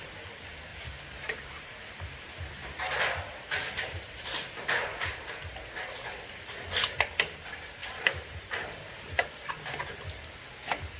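Small animals moving about, giving faint, irregular light taps and clicks with a few soft rustles.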